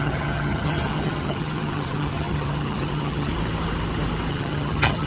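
Heavy diesel engine idling steadily, with two sharp knocks, one about a second in and one near the end.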